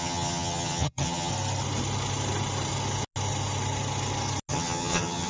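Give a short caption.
Stationary hydraulic straw baler and its feed conveyor running.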